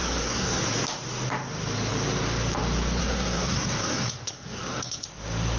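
Sharp little clicks and taps of 9-volt battery snap connectors being pressed onto battery terminals and the batteries set down: a few single clicks, then a quick run of three near the end.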